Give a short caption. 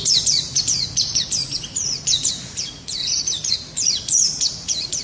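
White-eye (pleci) singing a long, fast twittering warble of high chirps and trills, with only brief pauses.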